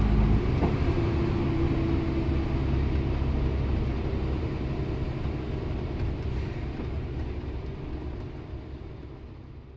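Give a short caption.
Volvo B10BLE bus's rear-mounted six-cylinder diesel engine running hard as the bus climbs a hill, heard from inside the passenger saloon.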